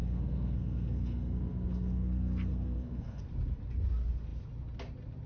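Low, steady rumble of a road vehicle on the move, engine hum and road noise together. It starts and stops abruptly.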